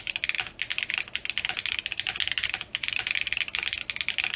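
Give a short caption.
Continuous fast typing on a QK100 mechanical keyboard with QK1 switches and double-shot PBT keycaps, built on a carbon fiber plate with no foams: a dense stream of key clacks, broken by a few brief pauses.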